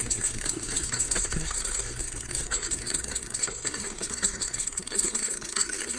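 Fishing reel being cranked to bring in a hooked fish: a rapid, steady run of clicking and rattling.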